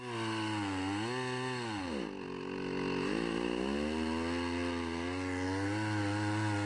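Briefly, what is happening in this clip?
Gas chainsaw running with its pitch rising and falling as the throttle is worked, dipping now and then.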